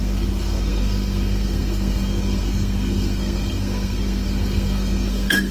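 Steady low hum of background noise, with a single sharp click about five seconds in.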